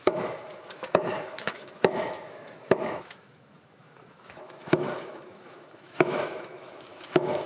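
Sledgehammer striking a log beam seven times to knock it over into position: four blows about a second apart, a pause, then three more, each a solid wooden knock that rings briefly.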